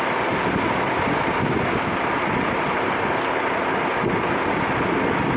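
Distant jet roar of a climbing Airbus A330-243F freighter's two Rolls-Royce Trent 700 turbofans, a steady even rumble. Gusts of wind buffet the microphone now and then.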